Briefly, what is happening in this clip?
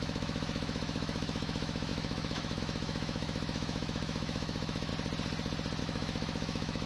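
Large circular sawmill blade, driven by a steadily running engine, ripping a teak log lengthwise.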